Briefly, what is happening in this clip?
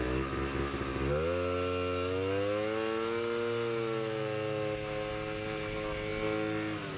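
1972 Polaris Colt's 250cc single-cylinder two-stroke engine revving up and dropping back again and again under throttle.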